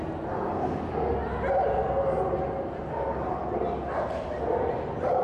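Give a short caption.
Dogs barking and yipping again and again through the whole stretch, over the chatter of people around an agility ring.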